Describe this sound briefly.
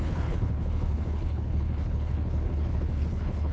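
Wooden abra water taxi's diesel engine running steadily with a loud low drone, heard from aboard.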